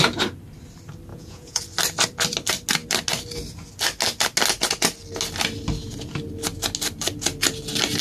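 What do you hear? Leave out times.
Quick, light tapping of a foam ink dauber dabbed on a stamp ink pad and around the edges of a vellum image to stain them with ink.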